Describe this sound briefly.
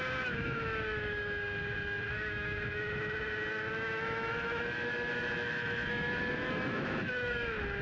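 Supersport racing motorcycle engine running hard at high revs under full race use. Its pitch climbs and falls with throttle and gear changes.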